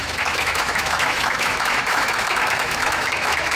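Crowd applauding with steady, dense clapping.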